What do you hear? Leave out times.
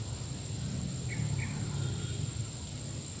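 Rural outdoor ambience: a steady high-pitched drone of insects, with scattered short bird chirps.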